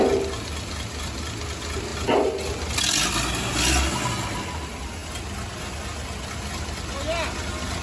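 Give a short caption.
Diesel engine of a Dynapac CP27 pneumatic-tyred road roller running with a deep, steady rumble.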